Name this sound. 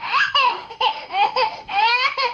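laughter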